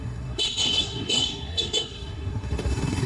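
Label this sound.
vehicle horn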